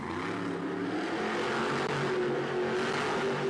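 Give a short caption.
Monster truck engine revving hard, its pitch swinging up and down.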